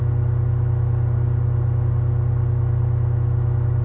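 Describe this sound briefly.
A steady, loud low hum with a faint whir, unchanging, with a few thin steady tones above it.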